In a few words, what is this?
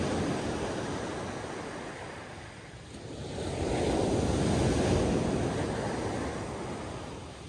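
sea waves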